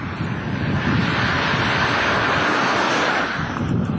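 A Moskvitch Aleko driving past close by: a rush of tyre and engine noise that builds over the first two seconds and dies away near the end.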